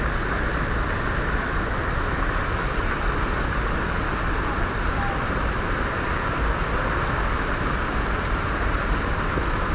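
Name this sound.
ambient noise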